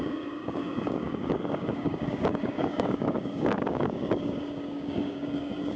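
LGB G-scale model train running on garden track, with a steady hum and a busy clatter of wheels over the rail joints and curve.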